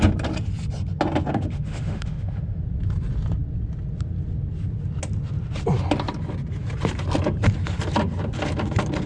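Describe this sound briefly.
Ratchet wrench clicking and hand tools clinking on sheet metal as bolts and screws on a rooftop unit's blower motor mounting are loosened, over a steady low rumble.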